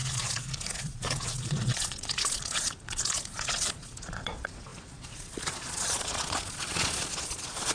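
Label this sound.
food mixing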